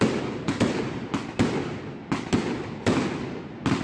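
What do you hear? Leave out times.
Triplex TXB869 600-shot, 1.2-inch fireworks cake firing.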